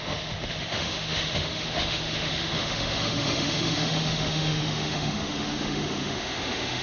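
Outboard motor of a Larsen Marine cuddy cabin boat running at speed as the boat passes close by, over the rush of hull and spray on the water. The engine's pitch drops slightly as it goes past, about two-thirds of the way through.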